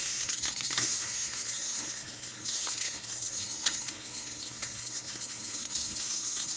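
Chicken patties shallow-frying in oil in a pan, sizzling and crackling steadily, with a few light clicks of a spatula as the patties are turned over.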